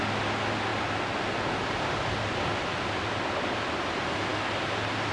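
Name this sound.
river rapids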